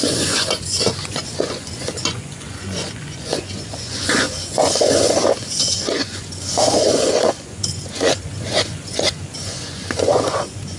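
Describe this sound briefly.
A metal spoon stirring roasted sesame seeds through melted sugar in a stainless steel saucepan: scraping swishes of the seeds with many sharp clicks of the spoon against the pot.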